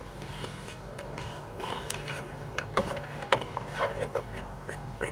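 Scattered clicks, taps and knocks of a hand handling multimeter test leads around a car's alternator in the engine bay, over a steady low hum.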